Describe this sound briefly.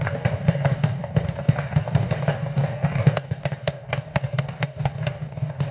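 Paintball markers firing rapid, uneven strings of sharp pops, the shots overlapping throughout, over a steady low hum.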